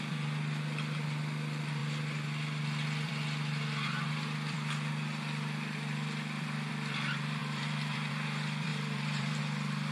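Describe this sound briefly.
Walk-behind tractor engine running steadily under load while it pulls a moldboard plough through the soil.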